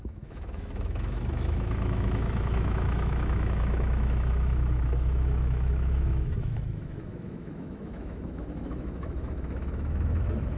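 Farm tractor engine running steadily as the tractor pulls a mounted seed drill across the yard. The engine sound eases off a little past halfway and rises again near the end.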